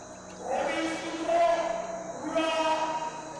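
An elderly monk's voice intoning into a microphone over a PA in long, held notes of steady pitch, in two phrases.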